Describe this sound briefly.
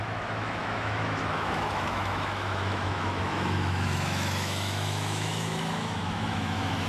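Car engine hum and road noise heard from inside a moving car.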